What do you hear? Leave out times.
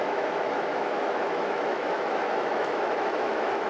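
Class 47 diesel locomotive's Sulzer twelve-cylinder engine running steadily.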